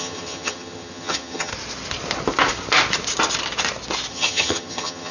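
Folded cardstock being handled and pressed with a bone folder: faint scraping and rustling of paper with scattered sharp ticks, the loudest about two and a half seconds in.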